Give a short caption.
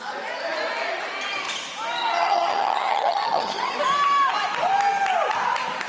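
Basketball game in a large gym: a ball being dribbled on the hardwood floor under a steady wash of voices from spectators and players, echoing in the hall.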